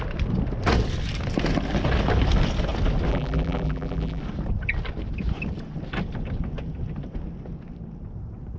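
Wind buffeting the microphone on a landing hang glider, a heavy rumble that slowly fades, with a few sharp knocks about a half to one and a half seconds in as the pilot touches down on foot on dry ground.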